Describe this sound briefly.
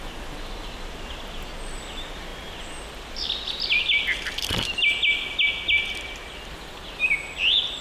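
Wild songbirds singing and calling.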